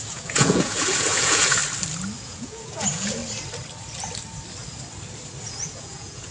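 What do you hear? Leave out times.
Water splashing as long-tailed macaques swim and wade in a pond.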